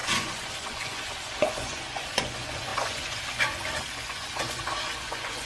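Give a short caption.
Potato strips deep-frying in hot oil in a stainless steel wok, a steady sizzle, with scattered clinks of a metal slotted spoon stirring them and scooping them out.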